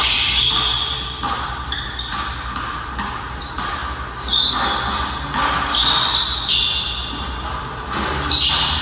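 A basketball being dribbled on a hardwood gym floor during one-on-one play, with several short high sneaker squeaks as the players cut, echoing in a large gym.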